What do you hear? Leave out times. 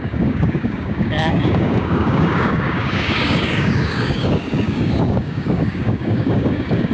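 Wind buffeting the microphone of a handlebar-mounted camera on a moving bicycle, a dense steady rumble.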